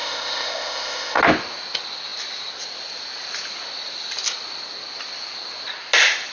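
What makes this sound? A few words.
tool strikes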